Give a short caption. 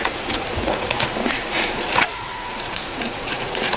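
Guinea pigs chewing leafy greens and shuffling in wood-shaving bedding: scattered small crunching clicks and rustles.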